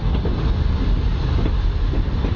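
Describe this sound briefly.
A 1920s NSWGR CPH 'Tin Hare' diesel railmotor running along the track, heard from on board: a steady low rumble of engine and wheels on the rails, with a few sharp clicks scattered through it.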